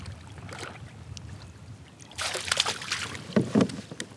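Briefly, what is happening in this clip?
A small crappie splashing at the surface as it is reeled in beside a kayak.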